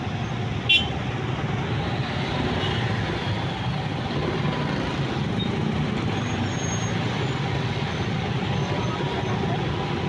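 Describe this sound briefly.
Motorcycle riding in city traffic, heard from the rider's seat.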